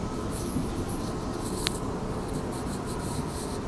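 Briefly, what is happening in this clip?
Cabin noise of a moving electric commuter train: a steady rumble with faint steady tones. Scratchy rubbing from the filming phone being handled runs over it.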